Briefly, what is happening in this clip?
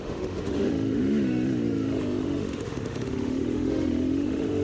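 KTM two-stroke enduro dirt bike engine, revving up and down continually as the throttle is worked. A few sharp knocks from the bike over the rough ground break through.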